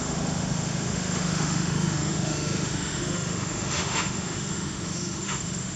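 A steady low engine-like hum, swelling about one and a half to two and a half seconds in and easing off again, over a faint high steady whine. The sound cuts off abruptly at the very end.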